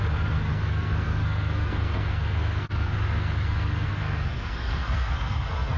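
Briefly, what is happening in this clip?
Honda four-stroke outboard running hard under way with wind and water noise.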